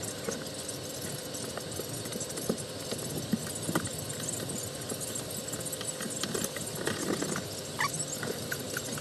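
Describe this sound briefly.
Sped-up time-lapse sound of drywall ceiling patching: a steady hiss with many quick scrapes, clicks and short squeaky chirps from the work at the ceiling hole.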